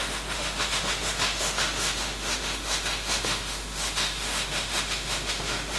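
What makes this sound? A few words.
shaving brush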